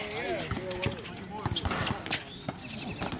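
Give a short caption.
A basketball bouncing and being dribbled on an outdoor hard court: repeated short sharp thuds at irregular intervals, over the voices of players calling out across the court.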